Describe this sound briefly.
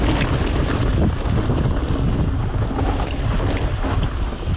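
Wind buffeting the microphone of a camera on a moving mountain bike, a loud, steady rumble with hiss over it and a few brief knocks as the bike runs over rough trail.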